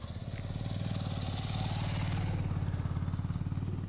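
A motorcycle riding past. Its engine grows louder to a peak about halfway through, then fades as it goes by.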